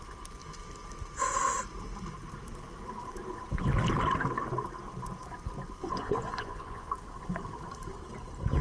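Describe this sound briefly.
Scuba diver breathing through a regulator underwater.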